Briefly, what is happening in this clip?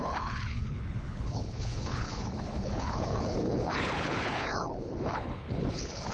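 Loud, gusty wind rushing over the camera's microphone as a tandem paraglider flies through the air, with brief voice sounds now and then.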